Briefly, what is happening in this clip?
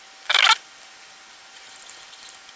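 Silicone spatula stirring undissolved granulated sugar in water in a stainless steel pot: faint scraping and gritty crunching.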